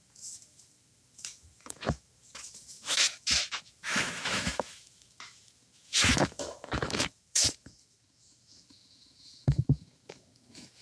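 Folded paper boat being handled: short bursts of paper crinkling and rustling, with a few sharp clicks among them and a duller thump near the end.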